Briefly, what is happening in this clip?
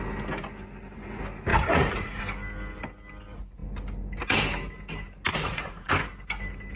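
Irregular sharp clicks and clunks of a Kyocera 4002i copier's plastic and metal covers and internal parts being opened, handled and shut by hand.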